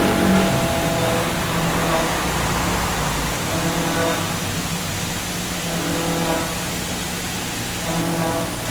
Fuying Rd., Xinzhuang Dist., New Taipei City - the voice of the factory
Sound from Factory, Traffic Sound
Zoom H4n +Rode NT4